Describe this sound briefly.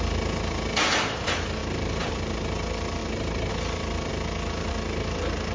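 Forklift engine idling steadily.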